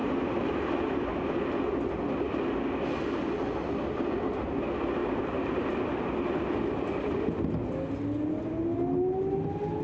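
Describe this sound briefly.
Tokyu 8500 series electric train heard from inside the car: a steady rumble.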